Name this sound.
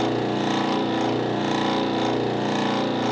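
refrigerant recovery machine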